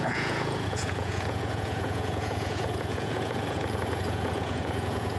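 Motorcycle engine running steadily while the bike rides along, with a constant low hum.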